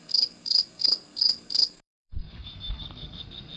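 Crickets chirping: a run of evenly spaced high chirps, about two and a half a second, stops. After a sudden thump a little under two and a half seconds in, a faster, slightly lower trill carries on steadily.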